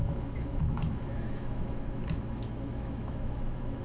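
A few sharp computer mouse clicks, spaced about a second apart, over a faint steady low hum.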